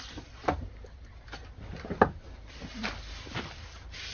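A few scattered sharp knocks or taps, about four in all, the loudest about two seconds in, over faint background noise.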